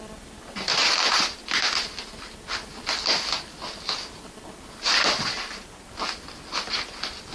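Kittens scrambling in a cardboard box, their claws scratching and scuffing on the cardboard, paper and blanket. It comes as a series of short, irregular scratchy rustles, loudest about half a second in and again about four and a half seconds in.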